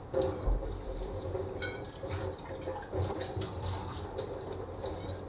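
Water pouring in a steady stream, filling a vessel, from about half a second in until it stops abruptly near the end. A brief low knock comes at the start.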